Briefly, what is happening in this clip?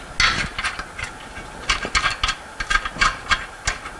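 A wrench loosening steel nuts and bolts on a pump's steel base frame, metal against metal.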